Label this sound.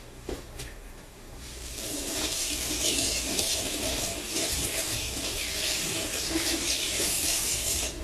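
faucet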